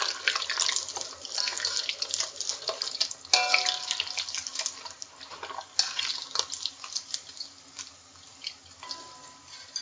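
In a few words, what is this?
water tap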